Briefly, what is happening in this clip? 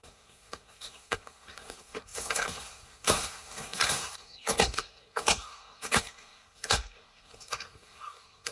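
Scattered sharp knocks and clicks at an irregular pace, with a few short rustling noises between them.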